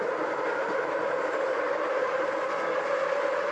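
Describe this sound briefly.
Scarborough RT ICTS Mark I train running on its track: a steady whine from its linear induction motors over wheel and rail noise.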